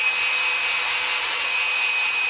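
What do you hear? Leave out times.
Drill press spinning a drum sanding spindle, with curly birch knife-handle scales pressed against the drum: a steady motor hum made of many even tones under a grinding hiss.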